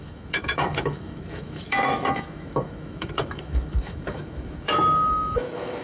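Metal clinks and knocks from maintenance work in a tram depot, irregular and sharp, with one louder ringing metallic strike about five seconds in.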